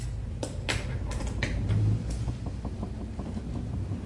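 Marker pen writing on a whiteboard: a series of short scratchy strokes and taps, with a quick run of small ticks in the middle, over a steady low hum.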